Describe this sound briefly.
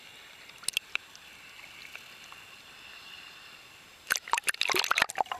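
Water heard close to a snorkeler's camera at the surface and underwater: sloshing with scattered sharp clicks and crackles.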